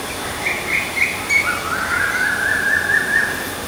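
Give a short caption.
A bird calling over a steady background hiss.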